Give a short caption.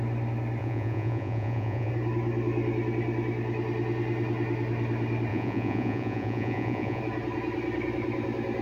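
Fishing boat's engine running steadily, a low hum with a fast, even beat.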